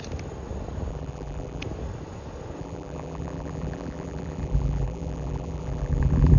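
Night insects chirring in one steady high tone over a low rumble, which swells with a few heavier thumps near the end.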